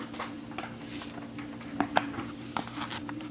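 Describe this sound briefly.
Small handling noises.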